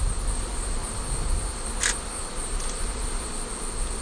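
Honeybees buzzing around active hives, a steady low drone with a thin, steady high-pitched tone over it. A single short click about halfway through.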